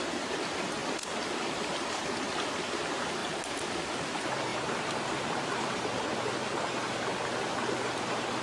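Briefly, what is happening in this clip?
Steady rushing of a stream's flowing water.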